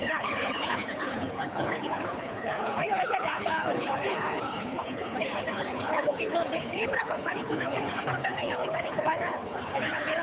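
Casual chatter of several people talking over one another, with no pause. A brief knock comes just after the start.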